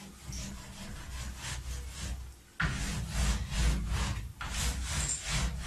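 Small hand roller rolled back and forth over a paint-coated sheet, a repeated rubbing swish about once or twice a second. Under it runs a steady low hum that gets suddenly louder about two and a half seconds in.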